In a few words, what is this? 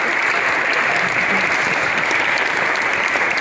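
audience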